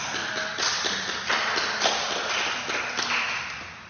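A few people clapping their hands, an irregular patter that dies away near the end.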